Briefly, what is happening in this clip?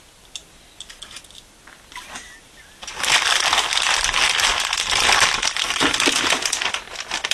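Plastic freezer bag crinkling and rustling as hands knead brass scale parts in tomato ketchup to lift the tarnish, in several long stretches with short pauses.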